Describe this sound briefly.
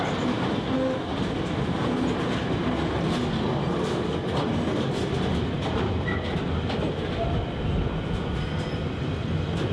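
A GB Railfreight Class 66 diesel locomotive.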